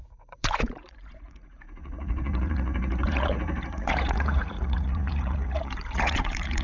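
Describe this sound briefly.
Water rushing and gurgling around a camera in its waterproof housing as it moves underwater: a loud, muffled rush with a deep rumble.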